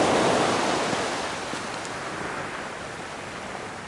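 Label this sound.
rushing noise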